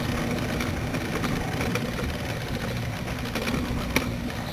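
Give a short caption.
HO-scale model train running on its track, heard from close on board.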